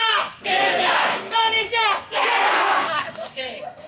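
A group of schoolchildren shouting together in unison, a loud chant in several short bursts that fades out toward the end.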